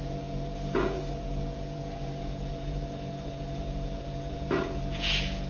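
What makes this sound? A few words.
electrical hum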